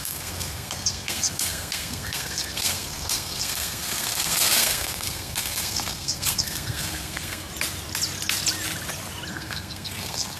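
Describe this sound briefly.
Leafy brush rustling and twigs cracking in irregular sharp clicks as a long cut sapling pole is handled and pulled through the bushes.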